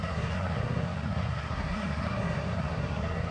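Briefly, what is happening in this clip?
Zero-turn lawn mower engine running steadily at a constant speed.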